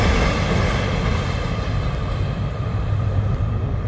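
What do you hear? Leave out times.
Two diesel-hauled freight trains passing on adjacent tracks.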